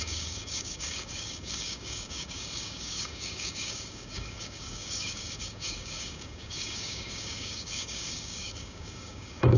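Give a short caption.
Steel wool rubbed quickly back and forth along a wooden hickory hammer handle: fast scratchy strokes in long runs with short pauses. A sharp knock.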